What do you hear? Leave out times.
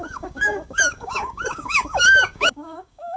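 Several Dutch Shepherd puppies whining and yelping over one another in a constant chorus of wavering cries.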